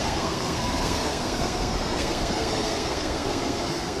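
Sea surf breaking and washing over rocks: a steady, dense rush of water noise.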